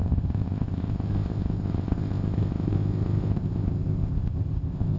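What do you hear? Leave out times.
Gilroy-era Indian motorcycle's V-twin engine running under way, heard from the rider's seat, its note rising and falling with the throttle through the bends.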